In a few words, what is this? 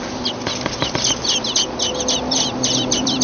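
nestling bird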